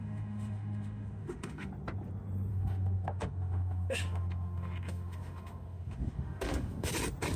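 A car engine idling with a steady low hum that fades out about five and a half seconds in, under scattered knocks and clatter of gear being handled. Near the end come a few loud scuffling bursts.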